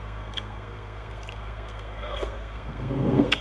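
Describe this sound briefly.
Close-up eating sounds: chewing and slurping spoonfuls of noodle soup, with a metal spoon clicking against a glass bowl many times. A steady low hum runs underneath.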